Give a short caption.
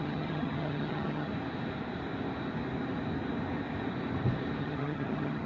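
Steady road and engine noise from inside a moving car's cabin.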